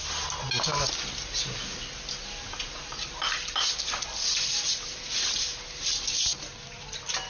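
Ceramic plates and glasses clinking and scraping as people eat grilled fish and rice with their hands, with scattered short clicks and rustles.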